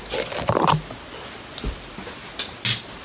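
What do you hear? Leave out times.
A few light, scattered clicks and knocks from objects being handled.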